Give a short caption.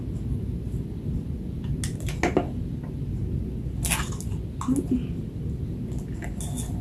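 Scattered light clicks and crinkles of hard plastic pieces, a bottle cap and a broken plastic ornament, being handled and pressed into hot glue, over a low steady room hum.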